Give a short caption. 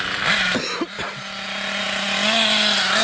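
Nitro RC car's small glow-fuel engine running at a steady note.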